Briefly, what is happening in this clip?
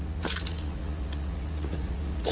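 Small sharp clicks and taps of hand tools and a soldering iron against a circuit board and plastic case while a fuse is being desoldered: scattered single clicks.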